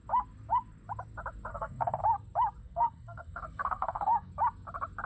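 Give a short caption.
White-breasted waterhen calls.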